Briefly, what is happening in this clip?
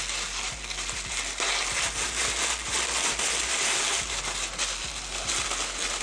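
Paper wrapping crinkling and rustling as a gift-wrapped perfume is unwrapped by hand.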